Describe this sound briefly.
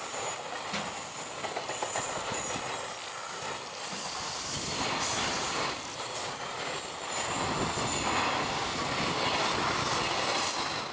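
Container freight train hauled by a JR Freight EF210 electric locomotive rolling past: steady rumble and clatter of the wagons' wheels on the rails, with thin high wheel squeal at times.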